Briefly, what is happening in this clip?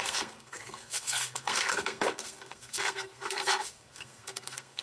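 Wood lathe spinning a wooden blank while a hand-held turning gouge cuts it: a continuous scraping hiss of shavings over the lathe's steady hum.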